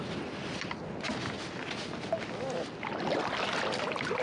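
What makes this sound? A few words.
kayak paddle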